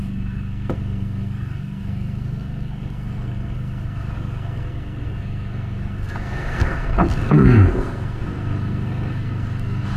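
A steady low motor hum runs throughout. A single click comes about half a second in, and a short sound falling steeply in pitch stands out about three-quarters of the way through.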